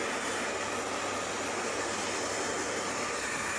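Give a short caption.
Handheld hair dryer blowing steadily, drying a dog's coat after its haircut.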